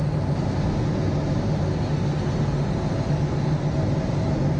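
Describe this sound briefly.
Steady drone of an aircraft engine with a constant rush of air, heard from inside a glider's cockpit.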